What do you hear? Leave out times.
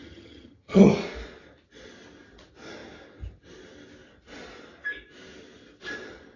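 A man breathing hard and gasping through a set of burpees.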